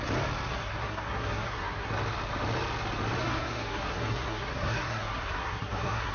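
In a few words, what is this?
motorcycle engine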